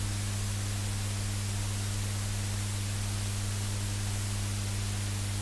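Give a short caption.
Steady electrical hum with a faint even hiss: the background noise of a recorded radio broadcast, with no speech.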